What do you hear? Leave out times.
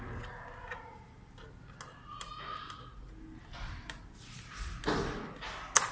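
Handling noise from a Dell monitor being tilted and a VGA cable plugged into its back: scattered plastic clicks, taps and light knocks.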